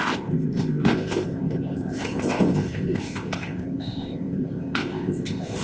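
Metal serving tongs clinking against stainless steel buffet pans as bean sprouts are picked up, several irregular clinks, over a steady low hum.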